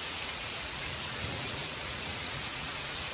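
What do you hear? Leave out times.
Heavy rain pouring steadily onto wet pavement.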